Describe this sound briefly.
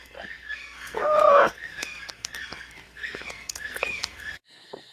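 African penguins braying, a series of repeated honking calls that rise and fall.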